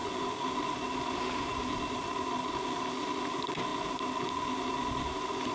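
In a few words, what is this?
camera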